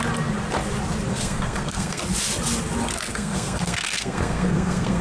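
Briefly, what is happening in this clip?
Short clatters and scrapes of cooking utensils at a dorayaki griddle stall.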